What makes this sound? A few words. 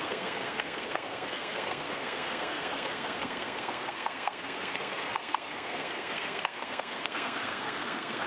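stream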